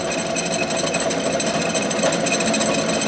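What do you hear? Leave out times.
Clausing 6903 metal lathe running under its variable-frequency drive, a steady mechanical running noise with a rattly texture, as its spindle speed is turned up from about 270 to 330 rpm.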